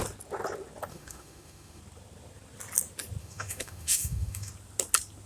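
Hands moving a First Gear die-cast rear-loader garbage truck model and plastic toy bins on pavement: a brief burst of scuffing at the start, then a handful of sharp little clicks and scrapes.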